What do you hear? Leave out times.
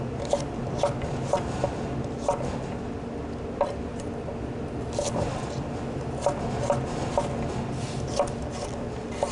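Kitchen knife dicing celery stalks on a wooden cutting board.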